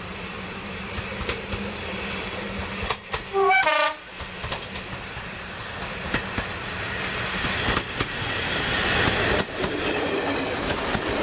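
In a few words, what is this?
diesel railcar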